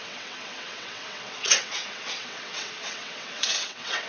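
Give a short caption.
Irregular metallic knocks and scrapes of steel pipe and hand tools on a steel welding table, from a hammer knocking at a freshly welded pipe and the pipe being handled.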